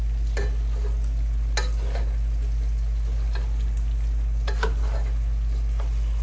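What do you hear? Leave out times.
A black slotted spoon stirring a chunky chicken and vegetable stew in a stainless steel pot.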